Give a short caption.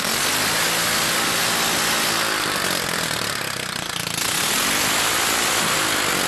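See-through glass-head Briggs & Stratton single-cylinder engine running loud on nitromethane, its speed rising and falling several times.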